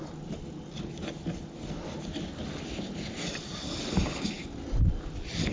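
Cord rustling and scraping as it is wrapped around the kayak rudder's pulley by hand, with two dull thumps a little after four and a half and five and a half seconds in.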